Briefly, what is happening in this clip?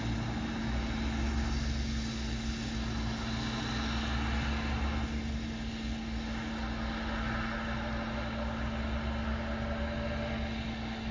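Motor vehicle engines idling at a level crossing with the barriers down, a steady low rumble with a few louder swells.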